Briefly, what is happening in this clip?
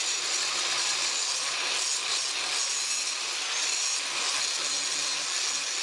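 Angle grinder cutting into a steel wagon leaf spring clamped in a vise.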